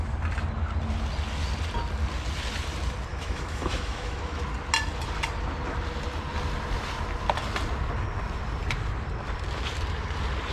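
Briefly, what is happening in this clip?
Wind buffeting the microphone: a steady, rumbling noise with a few faint clicks.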